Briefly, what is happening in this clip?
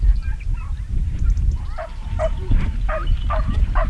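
A pack of hunting dogs barking and yelping as they work the scrub to drive game.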